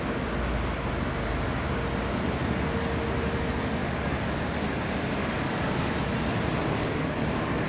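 Caterpillar 340F long-reach excavator's diesel engine and hydraulics running steadily at work, with a steady mid-pitched whine that fades out about three and a half seconds in.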